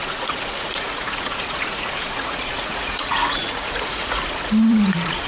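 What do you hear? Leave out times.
Shallow stream trickling steadily over rocks, with three short low hums of a person tasting food and scattered small clicks and smacks of eating.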